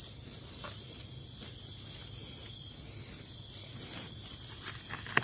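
Night insects, such as crickets, chirping in a steady rapid pulsing trill, with a fainter continuous high buzz behind it. A couple of faint rustles of seedling leaves being handled are also heard.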